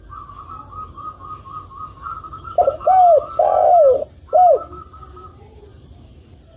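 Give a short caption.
Spotted dove cooing.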